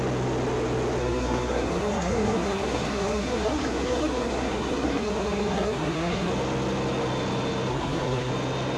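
Tractor diesel engine running steadily at working speed, driving a trailed vertical feed mixer wagon as its side conveyor belt unloads feed.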